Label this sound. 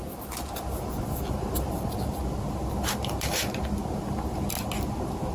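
fork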